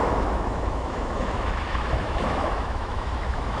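Wind rumbling on the microphone, with a soft, even hiss of small waves on a shingle beach.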